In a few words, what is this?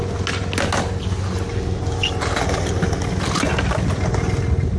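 skateboard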